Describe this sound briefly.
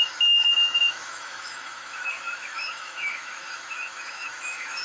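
Regenerative shortwave receiver's audio as the tuning dial is turned.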